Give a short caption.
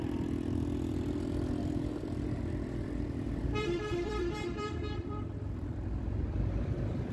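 Street traffic with a steady low rumble of engines and road noise.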